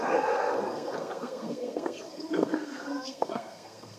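Birds calling, with low cooing notes near the middle, over faint voices of passers-by.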